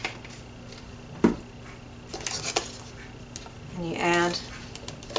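Light clicks and knocks of plastic cups and a wooden stir stick being handled on a table while two parts of epoxy resin are combined, with one sharper knock nearly one and a half seconds in.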